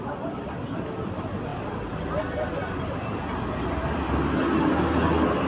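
Busy city street ambience: passers-by talking over traffic noise, with a low vehicle rumble swelling in the second half.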